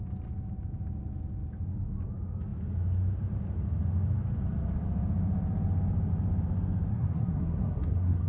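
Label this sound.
vehicle interior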